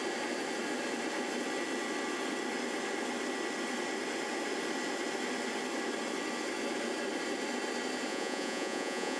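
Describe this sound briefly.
Motor-driven cutter on a rose engine lathe running steadily through an ornamental cut in wood: a constant mechanical rush with a steady high whine.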